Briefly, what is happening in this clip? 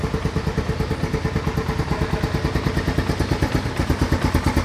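Honda Recon 250 ATV's air-cooled single-cylinder engine idling steadily, with an even, quick putter of firing pulses.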